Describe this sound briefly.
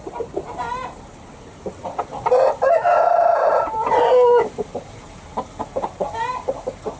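Roosters crowing in a chicken house: three long crows.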